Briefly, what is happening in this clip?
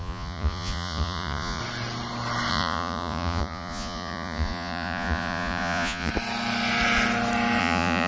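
Small propeller engine of a powered paraglider (paramotor) droning steadily in flight.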